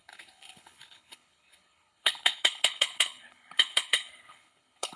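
Metal spoon clinking against a stainless-steel bowl while wood apple pulp is scraped out. A quick run of sharp, ringing clinks starts about two seconds in, followed by a few more spaced-out clinks.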